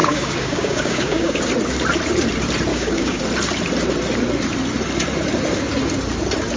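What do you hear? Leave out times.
A crowd of caged racing pigeons cooing steadily together.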